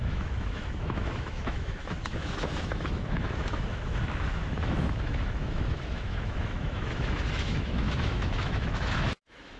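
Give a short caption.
Wind buffeting an action camera's microphone during a fast downhill mountain bike descent, with tyres running over the dirt trail and the bike rattling over bumps.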